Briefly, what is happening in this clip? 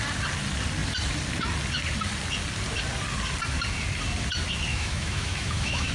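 Helmeted guineafowl calling.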